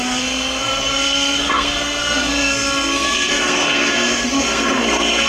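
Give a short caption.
Model helicopter's O.S. 61 two-stroke glow engine and rotors running in flight. The engine note slides up and down as it manoeuvres, with a few short clicks.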